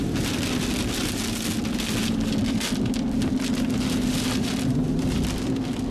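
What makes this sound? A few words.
rain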